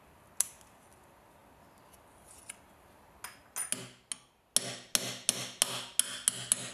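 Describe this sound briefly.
Scattered small metal clicks and taps from an old Swiss Army knife's blades and parts being handled.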